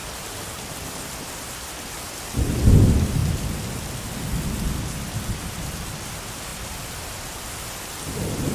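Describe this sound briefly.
Thunderstorm: steady rain with repeated thunder.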